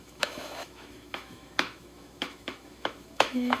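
A white spatula tapping and scraping against an aluminium sheet pan as a layer of rice and topping is spread and pressed flat: about nine sharp clicks at uneven intervals. A short hummed word comes near the end.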